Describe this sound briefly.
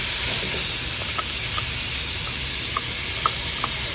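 Shredded carrots and sliced onions sizzling steadily in a frying pan while a slotted spatula stirs them, scraping and tapping the pan.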